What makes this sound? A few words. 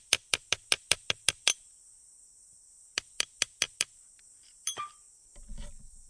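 hand tool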